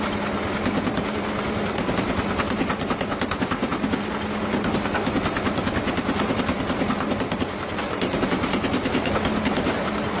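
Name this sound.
power hammer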